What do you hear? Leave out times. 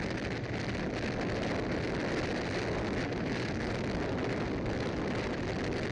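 Motorcycle riding at a steady speed, with heavy wind rushing over the microphone and the engine's steady low hum under it.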